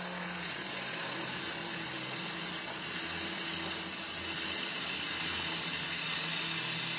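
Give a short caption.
Wood lathe running while a gouge cuts the inside of a turned wooden mortar, a rasping hiss of wood being cut over the lathe's hum.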